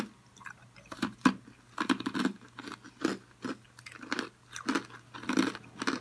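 A person chewing and smacking on a mouthful of food: a string of short, sharp mouth sounds, unevenly spaced at about two a second.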